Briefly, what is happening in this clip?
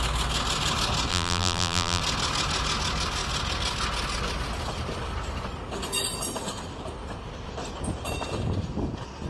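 Diesel-electric freight locomotives, a KiwiRail DXB and a DC, running under power as they pass close by: a steady loud low engine rumble with rail noise.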